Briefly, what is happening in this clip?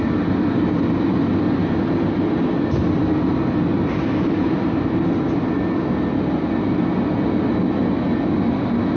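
Steady mechanical drone of a mesh-belt IQF quick freezer's refrigeration machinery running.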